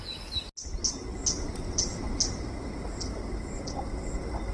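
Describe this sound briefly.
Outdoor yard ambience.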